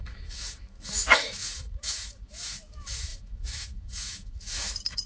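Short straw hand broom sweeping a dusty earth floor, with brisk strokes about two a second.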